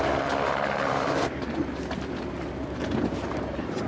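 A rolling rumble for about a second and a half, then quieter, with a few sharp knocks as a hard-shell suitcase is handled and lifted into a car boot, over a faint steady low hum.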